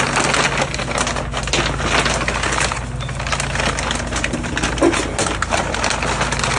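Plastic tarp crinkling and rustling as it is dragged off a golf cart, with two sharper cracks about four and a half seconds in.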